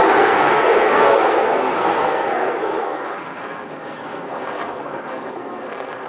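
Jet engine noise from a Mitsubishi F-2 fighter's single F110 turbofan in a display pass, a broad rushing sound that fades steadily as the jet draws away.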